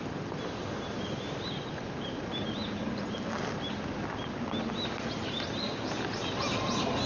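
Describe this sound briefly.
Small birds calling in runs of quick, short falling chirps, with a few held whistled notes, over steady outdoor background noise; a few sharp clicks stand out.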